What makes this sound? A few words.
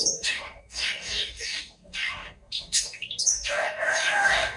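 shrike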